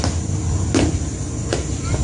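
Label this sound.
footsteps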